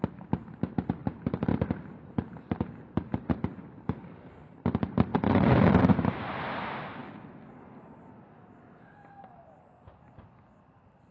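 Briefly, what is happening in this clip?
Fireworks: long runs of rapid sharp crackling pops from low crackling effects.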